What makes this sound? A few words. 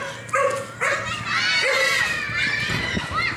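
children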